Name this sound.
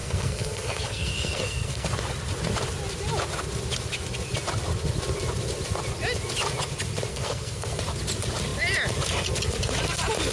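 horse hooves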